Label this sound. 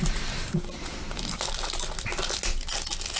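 foil wrapper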